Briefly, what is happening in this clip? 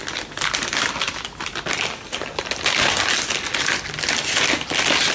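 Clear plastic packaging bags crinkling and rustling irregularly as they are handled and pulled open by hand.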